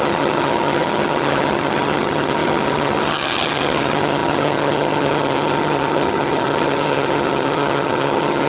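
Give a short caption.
Steady hum of running packaging machinery, with several steady tones and no change in level.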